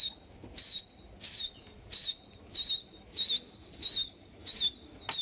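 A pigeon keeper whistling at a flying flock: about nine short, high, breathy whistles in a steady rhythm, roughly one every two-thirds of a second, each with a quick wavering flick in pitch.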